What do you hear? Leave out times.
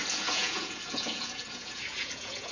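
Aquarium filter running, water pouring and splashing into the tank.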